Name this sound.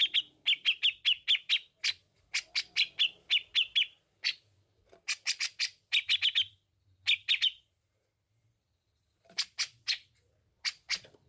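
bulbul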